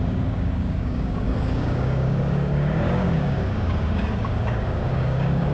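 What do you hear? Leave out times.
Can-Am Maverick X3 side-by-side's three-cylinder engine running at a steady trail cruise, heard from the driver's seat.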